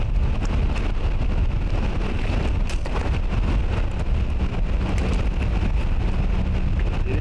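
Wind buffeting the microphone: a steady, loud, rough rumble.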